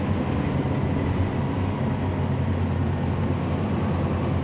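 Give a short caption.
Cabin sound of a 2011 NABI 416.15 transit bus under way: its Cummins ISL9 diesel engine and road noise make a steady low rumble, gradually easing a little.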